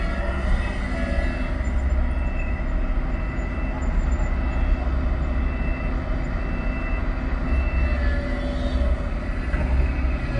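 Kobelco SK200 hydraulic excavator's diesel engine running steadily under load while it digs, a constant low rumble.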